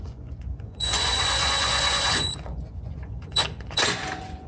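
A DeWalt cordless driver runs with a steady whine for about a second and a half, driving the small Phillips rotor-retaining screw back into a brake rotor. Two short clicks follow near the end.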